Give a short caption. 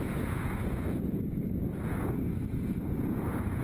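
Motorcycle ride heard through wind buffeting the microphone: a steady rush of wind noise with the bike's engine running underneath.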